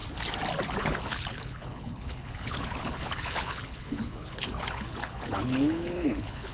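A wooden paddle dipping and splashing as a small boat is paddled through a weedy marsh, with reeds rustling against the boat and scattered knocks and drips. About five and a half seconds in, a short hum rises and falls.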